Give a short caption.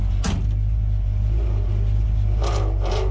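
Farm truck's engine idling, a steady deep rumble heard from inside the cab, with a single sharp click late on.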